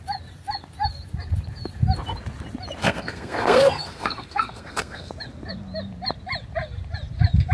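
A dog whining in short, faint whimpers, about two a second, with one louder cry about three and a half seconds in; an excited dog impatient to run.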